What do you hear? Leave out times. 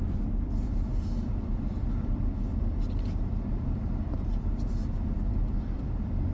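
Steady low engine rumble heard from inside a vehicle cab.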